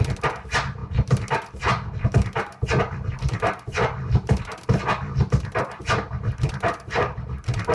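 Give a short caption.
Turntable scratching of a kick-and-snare drum sample, repeated fast and rhythmically: a 3-click orbit, with three crossfader clicks cutting the sound on the forward stroke and three tear-pauses on the backward stroke, eight sounds per cycle.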